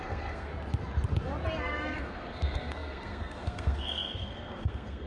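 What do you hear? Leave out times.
A volleyball rally in a large indoor hall: the ball is hit back and forth in sharp slaps off players' hands and forearms, several in quick succession.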